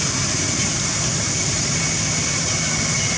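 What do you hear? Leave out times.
Steady outdoor background noise: a low hum under a high hiss.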